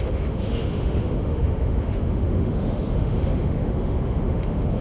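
Steady low rumbling noise with a few faint light ticks.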